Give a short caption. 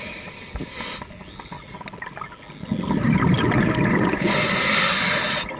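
Scuba diver breathing through a regulator underwater.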